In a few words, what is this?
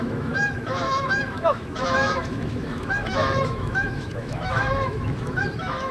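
goose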